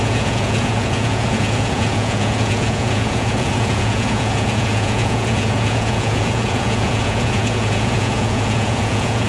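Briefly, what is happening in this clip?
Tractor engine running steadily under load, driving a PTO-driven John Deere flail chopper that is chopping grass: a constant low hum with a steady rushing hiss over it.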